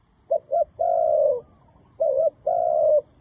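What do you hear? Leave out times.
Spotted dove cooing over and over.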